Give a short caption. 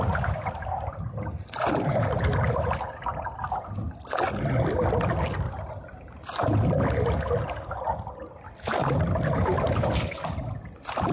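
Paddle strokes in lake water from a paddleboard.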